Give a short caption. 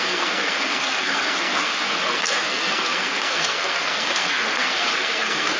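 Steady, even rushing noise.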